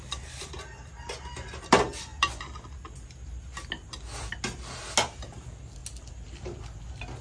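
Light taps and clinks of chopsticks and spoons against ceramic plates and a stainless steel tray while rice rolls are being made, with a sharper knock about one and a half seconds in and another about four and a half seconds in.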